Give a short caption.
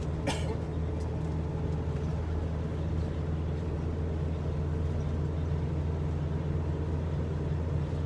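Steady low drone of a medium diesel bus cruising at highway speed, heard from inside the passenger cabin: engine hum with road noise.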